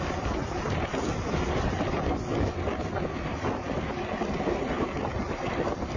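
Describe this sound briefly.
Strong storm wind buffeting the microphone, a loud steady rush, over the running of a boat underway in heavy seas.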